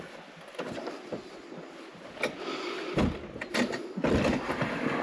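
A bothy door's latch clicking and rattling as it is worked and the door pushed open, with several sharp knocks and a heavier thump about three seconds in.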